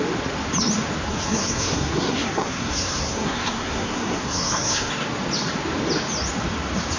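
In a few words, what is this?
bird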